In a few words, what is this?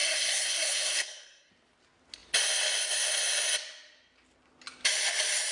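air blow gun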